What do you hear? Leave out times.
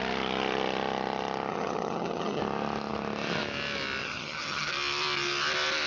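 Retro sidecar motocross outfits racing past, their engines revving, the note rising and falling as they accelerate and shift.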